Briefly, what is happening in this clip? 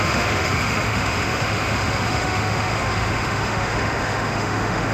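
CAT Challenger CH45 tractor's diesel engine idling steadily, heard up close at the open engine compartment.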